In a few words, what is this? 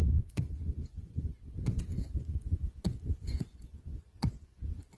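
knocking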